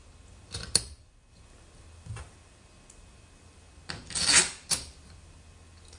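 Small metal parts clinking and rattling as a metal gantry plate fitted with loose M5 bolts and spacers is handled and turned over on a table, in a few short bursts with a louder cluster about four and a half seconds in. The sound cuts out completely near the end.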